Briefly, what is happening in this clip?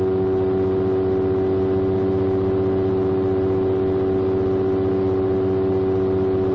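Engine of a Rans Coyote ultralight aircraft running steadily in flight, heard loud from on board.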